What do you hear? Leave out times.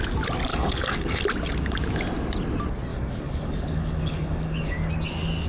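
Water splashing and dripping.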